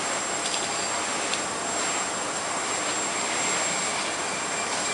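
Steady rushing background noise with a faint, constant high-pitched whine; no distinct event stands out.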